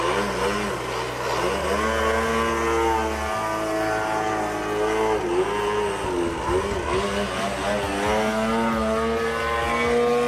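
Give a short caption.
Model aircraft engine (OS Engines GT22 two-stroke gasoline single) pulling a radio-controlled Slick 540 through aerobatics. Its note rises and falls over and over as the plane climbs, dives and passes.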